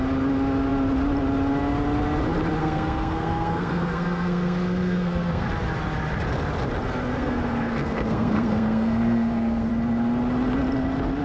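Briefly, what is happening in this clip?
Rotax two-stroke kart engine racing round a circuit.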